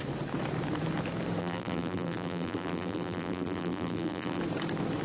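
Ram 2500 pickup's engine running at a steady pitch as the truck drives across desert sand, with scattered clicks and knocks throughout.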